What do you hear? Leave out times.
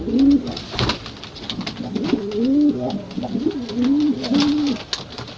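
Domestic fancy pigeons cooing.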